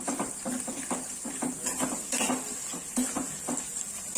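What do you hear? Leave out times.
Metal spatula scraping and clinking against a small metal kadai while stirring flat beans (sem phali) with crushed garlic and spices: a run of irregular scrapes and taps.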